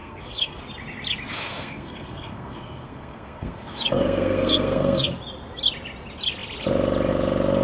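Petrol-station tyre air pump buzzing in two bursts of about a second each, about four and seven seconds in, as it fills a car tyre. Birds chirp throughout.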